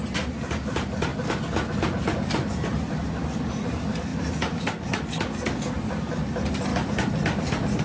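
Irregular sharp metal clinks and scrapes as a steel rod pushes a red-hot axe-head blank across a steel plate, over a steady low rumble in the forge.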